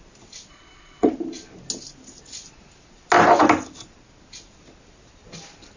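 Knocks and light clicks of small lab items being handled and set down on a tabletop board: a smaller knock about a second in and a louder one about three seconds in.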